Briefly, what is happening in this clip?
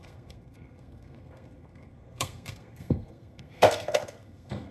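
Scattered small clicks and metallic ticks of a screwdriver working the terminal screws of an electrical wall receptacle while its wires are handled.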